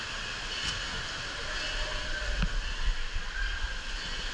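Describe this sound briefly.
Indoor waterpark ambience: a steady rush of moving water under echoing hall noise, with a low rumble on the camera's microphone.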